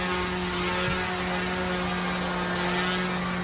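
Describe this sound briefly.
OMPHOBBY M2 electric RC helicopter.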